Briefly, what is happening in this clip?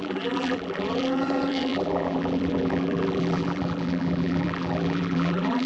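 Snowmobile engine running under throttle on the move, its pitch climbing and dropping several times as the throttle is opened and eased off.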